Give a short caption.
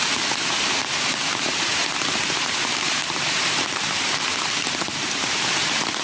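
Steady rain falling, a dense even hiss full of fine drop ticks.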